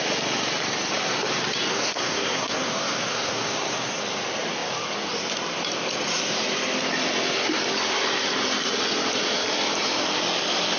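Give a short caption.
A steady high-pitched insect drone over a faint hiss, broken by scattered sharp clicks.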